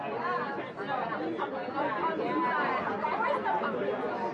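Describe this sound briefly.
Many voices talking at once: a steady hubbub of overlapping conversation in a large room.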